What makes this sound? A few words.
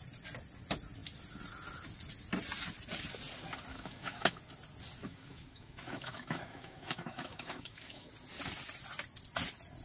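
cooking fire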